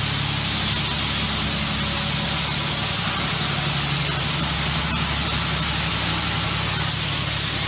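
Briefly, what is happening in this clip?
Steady hiss of many water spray nozzles drenching a bus in a rain-test booth, the water-tightness check on a bus assembly line, over a steady low mechanical hum.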